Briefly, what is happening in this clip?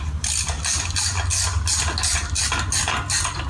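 Socket ratchet clicking in short, quick strokes as it runs the outer lock nut down on the front wheel-bearing spindle of a Toyota Land Cruiser 70-series swivel hub.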